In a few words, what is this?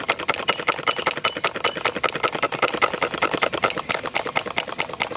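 pencil box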